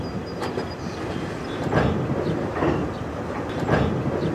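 Freight train of autorack cars rolling past close by, its wheels clacking over rail joints about once a second with a steady rumble underneath. A brief faint squeal comes in near the start.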